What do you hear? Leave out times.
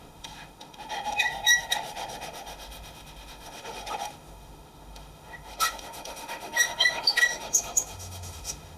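A hooked turning tool scraping the face of a jacaranda plate spinning on a pole lathe, in two short spells of rasping cuts.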